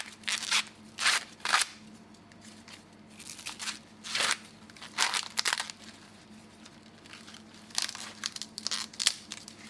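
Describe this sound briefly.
Green husks being torn and stripped from a fresh ear of corn by hand.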